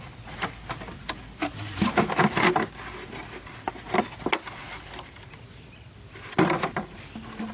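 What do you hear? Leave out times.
Hands scraping and packing dry sandy soil around a large plastic water bottle set in a hole, with irregular scrapes and crunches and sharp clicks as the bottle is handled.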